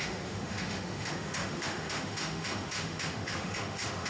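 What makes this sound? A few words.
tapping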